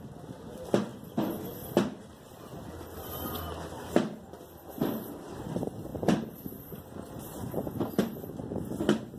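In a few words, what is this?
knocking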